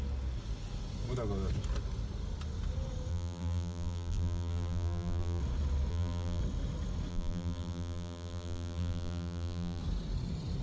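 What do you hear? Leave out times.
Car driving along an open road, heard from inside the cabin: a steady low road and engine rumble.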